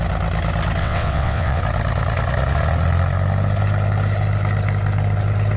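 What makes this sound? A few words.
tank engine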